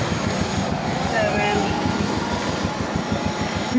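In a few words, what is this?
rumble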